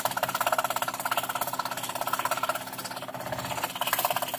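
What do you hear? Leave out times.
Scroll saw running, its reciprocating blade cutting through plywood: a steady motor hum under the rasp of the cut, which swells and eases as the piece is fed.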